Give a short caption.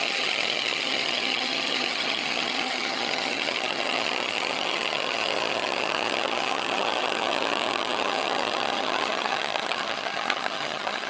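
Turbocharged T-40 tractor's air-cooled diesel engine running steadily while it drives a rear-mounted rotary tiller through soil.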